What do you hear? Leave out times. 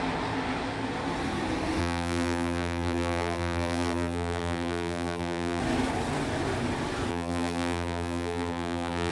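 A field of 410 sprint cars racing on a dirt oval, their 410-cubic-inch V8 engines running loud and steady, with the pitch rising and falling as the cars come past and work through the turns.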